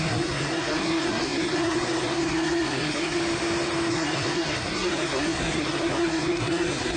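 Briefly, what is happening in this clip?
Jet airliner engines running, a loud steady rush with a constant hum.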